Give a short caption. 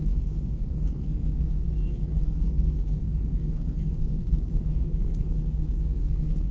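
Airbus A320 cabin noise while rolling on the ground after landing: a steady low rumble from the engines and wheels, with a low hum beneath it.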